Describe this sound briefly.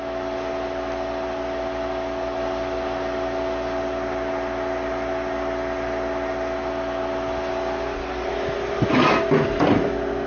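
A steady hum of a few pitches.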